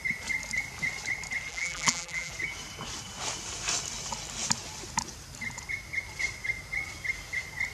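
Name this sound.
bird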